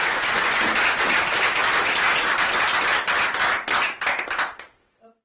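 Audience applauding, the dense clapping thinning to a few scattered claps and dying away about five seconds in.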